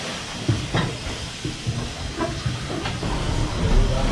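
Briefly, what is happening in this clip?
Levant Mine whim engine, a steam beam engine, running under steam.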